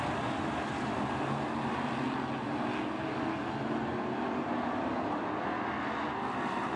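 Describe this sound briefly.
Several BriSCA F1 stock cars' V8 engines running together, loud and continuous, with the pitch rising and falling as cars pass.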